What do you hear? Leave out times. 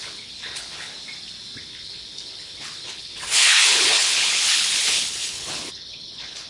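Pressure washer spraying water against the steel inside a cabinet smoker.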